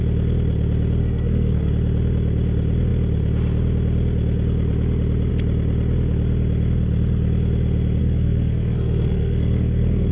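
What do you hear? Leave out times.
Motorcycle engine running at a steady, low speed while the bike rides along, with a few faint ticks.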